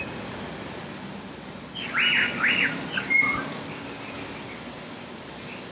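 A bird chirping: a brief run of a few quick high notes about two seconds in, over faint background hiss.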